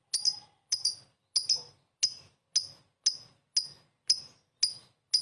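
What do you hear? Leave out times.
Lovebird calling: sharp single chirps.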